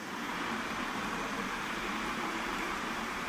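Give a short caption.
360 S9 robot vacuum running: a steady whir from its suction motor and brushes as it cleans.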